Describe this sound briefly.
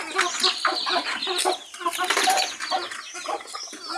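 A flock of chickens, hens and roosters, clucking in short, irregular calls, with busier spells where several birds call at once.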